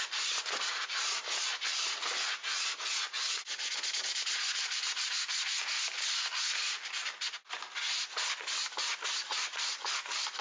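Fine 1200-grit sandpaper rubbed quickly back and forth by hand along the steel cylinder of a hydraulic jack, smoothing its tired surface: a hiss with each stroke, about four strokes a second, with a brief pause about seven and a half seconds in.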